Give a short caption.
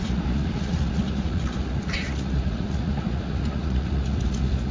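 Steady low outdoor rumble with scattered light clicks and crackles, from a squirrel picking through in-shell peanuts in a glass dish.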